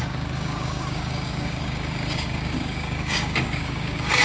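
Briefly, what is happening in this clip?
Diesel engine running: a Komatsu D31P crawler bulldozer's engine as it drives.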